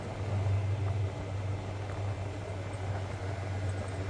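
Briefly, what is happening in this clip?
Side-by-side UTV engine running at a steady low drone while driving along a dirt trail, with a steady rushing noise over it.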